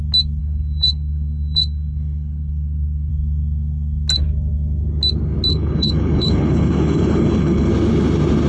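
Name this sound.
air fryer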